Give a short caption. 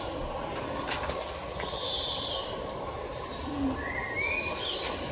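Birds calling in a garden: short chirps now and then over a faint steady background, with a couple of soft clicks.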